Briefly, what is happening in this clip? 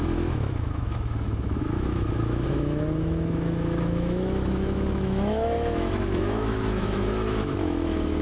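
Dirt bike engine running continuously under load, its pitch rising and falling as the throttle opens and closes.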